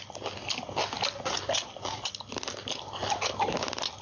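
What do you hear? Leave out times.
Close-miked eating: steady wet chewing and crunching of raw leafy greens with fried fish and rice, with lip-smacking and moist mouth sounds.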